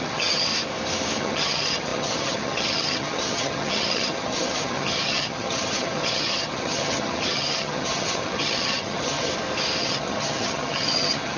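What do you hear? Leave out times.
Tymi Octans-126X OPP laminating machine running.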